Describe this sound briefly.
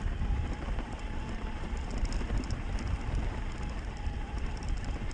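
Wind buffeting the microphone of a camera on a moving electric mountain bike, a loud low rumble that grows stronger.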